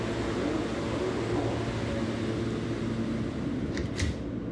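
Steady hum of a New York City subway car standing at a station with its doors open. About four seconds in, the doors slide shut with a short clatter and thump, and the sound turns duller afterwards.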